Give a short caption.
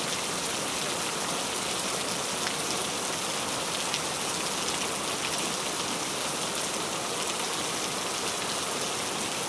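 Heavy rain falling steadily: an even hiss flecked with the fine patter of individual drops.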